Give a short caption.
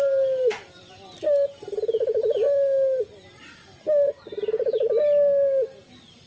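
Male ringneck dove (local puter) cooing over and over.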